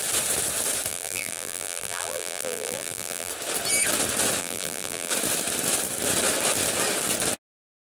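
Ground fountain firework spraying sparks with a steady crackling hiss, a voice calling out briefly over it a couple of times. The hiss cuts off suddenly near the end.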